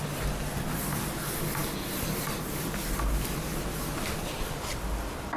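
A felt whiteboard duster rubbing across a whiteboard in repeated light strokes as the board is wiped clean. Near the end there is a short, louder knock.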